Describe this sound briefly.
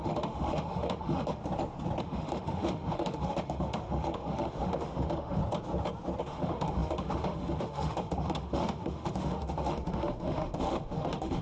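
Iron Dragon suspended roller coaster climbing its chain lift hill, heard from aboard the car: a steady low rumble with rapid, even clicking throughout, typical of the lift chain and anti-rollback ratchet.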